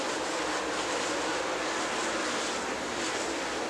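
A field of dirt late model race cars running on the track, their V8 engines blending into one steady, dense engine noise.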